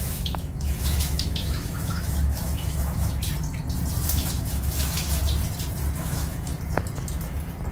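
Water from a thin hose splashing and dripping onto a wet cat and a tiled bathroom floor, in many small uneven splashes, over a low steady hum.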